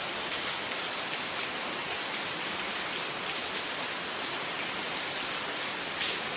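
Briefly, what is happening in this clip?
Steady rain, an even hiss with a few faint drop ticks scattered through it.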